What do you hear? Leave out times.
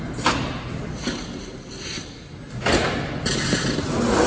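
Jug palletizer's overhead gantry gripper cycling: its drives make two long whirring swells that rise and fall as the gripper travels. Between them are several sharp clicks and clunks as it grabs and sets down a plastic jug.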